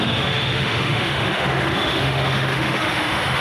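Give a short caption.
A steady rushing outdoor noise with no distinct events.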